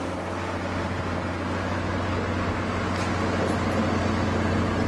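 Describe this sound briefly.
A heavy vehicle's engine running with a steady low drone.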